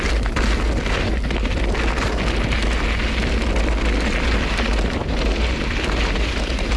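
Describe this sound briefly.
Steady wind rumble buffeting a helmet or handlebar camera's microphone while riding a bike down a rocky dirt trail, with scattered knocks and rattles from the tyres and bike over loose rocks.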